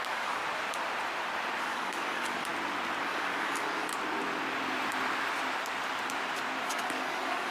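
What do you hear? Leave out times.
Steady road traffic noise from the surrounding city and bridge.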